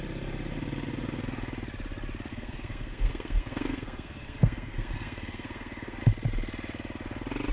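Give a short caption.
Dirt bike engine under load on a rough trail, the throttle repeatedly opened and closed so the revs rise and fall.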